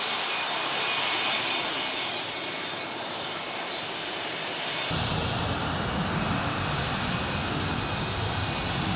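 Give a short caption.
Twin General Electric F404 turbofans of an F/A-18D Hornet taxiing: a steady jet whine with thin high-pitched tones over a rush of exhaust noise.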